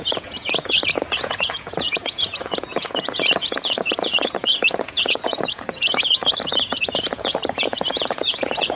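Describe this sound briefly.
A brood of baby chicks peeping continuously in many short high chirps, over a fast patter of beak taps as they peck feed off a plastic basin.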